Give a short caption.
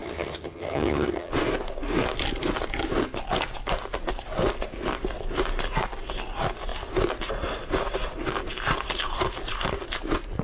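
Close-up crunching of a frosty slab of frozen ice as it is bitten and chewed: a dense, continuous run of rapid crackling crunches.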